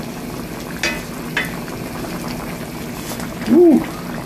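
Brown stew gravy simmering and bubbling steadily in a pot, with a couple of light taps from a wooden spoon working herbs over the fish. Near the end comes a short hummed vocal sound that rises and falls in pitch.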